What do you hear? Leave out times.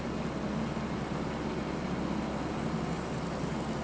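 Sportsman 1000-watt portable generator's small engine running steadily at an even, unchanging pitch.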